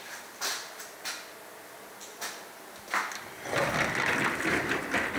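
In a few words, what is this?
sliding door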